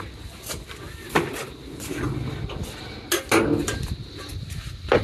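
Dishes and cutlery clinking and knocking: a few sharp clatters a second or two apart, the loudest near the end.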